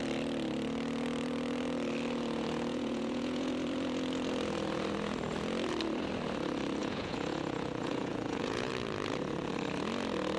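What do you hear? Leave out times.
Dirt bike engine running hard across sand, its pitch rising and falling with the throttle.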